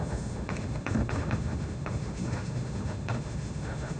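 Chalk writing on a blackboard: a few faint, short taps and scrapes of the chalk, several close together in the first half and one more near the end.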